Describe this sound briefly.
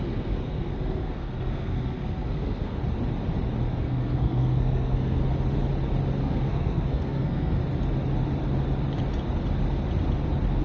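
Car cabin noise while driving on a narrow paved lane: a steady engine hum with tyre and road noise.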